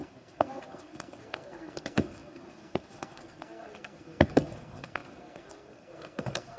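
Practice swords and axes clacking against each other and against shields in a close line fight: irregular sharp knocks, a few loud ones in quick pairs, with faint children's voices underneath.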